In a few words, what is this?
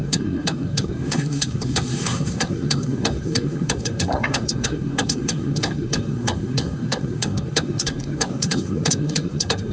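ticking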